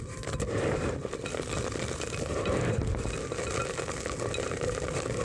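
Dry multani mitti (Fuller's earth) being crumbled between the fingers into a terracotta clay pot: a steady, dense crackle of clods breaking up, with grit and powder pattering down, and a few sharper clicks partway through.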